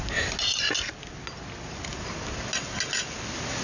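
Metal spoons clinking and scraping against plates and bowls while eating, with a short run of scraping in the first second and three sharp clinks close together about three seconds in.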